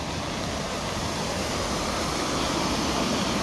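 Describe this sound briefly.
Waterfall.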